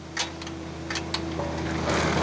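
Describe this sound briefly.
Bobcat mini excavator's diesel engine running under hydraulic load, its sound swelling and dropping several times, with sharp knocks and scrapes as the bucket works against blast rock in the pickup's bed.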